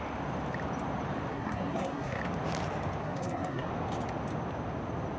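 Outdoor park ambience: a steady noisy hiss and rumble, with short high chirps about once a second and a few scattered clicks.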